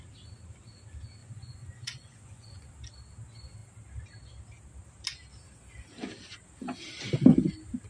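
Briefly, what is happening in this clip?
Insects chirping in a steady, quickly repeating pattern.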